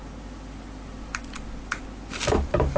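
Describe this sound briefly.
Light plastic clicks and taps from a USB cable being handled at a power bank and the selfie ring light's inline button control.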